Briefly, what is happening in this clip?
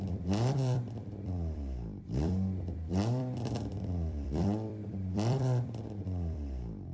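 Straight-piped car exhaust on a cold engine.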